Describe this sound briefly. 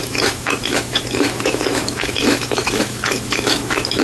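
Close-miked eating of a crispy battered onion ring: crunching bites and chewing, in an irregular run of crisp cracks.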